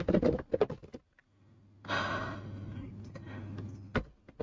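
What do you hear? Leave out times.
Small plastic miniature parts clicking and tapping as they are handled and pressed into place.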